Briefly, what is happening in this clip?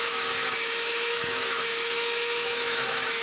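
Angle grinder with an abrasive disc grinding a steel axe head forged from leaf spring, a steady high whine over a harsh grinding hiss.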